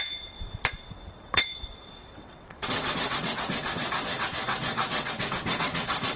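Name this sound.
axe head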